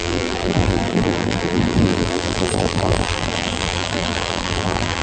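A diesel multiple unit train running through the station, a steady low rumble with wind buffeting the microphone and two knocks near the end.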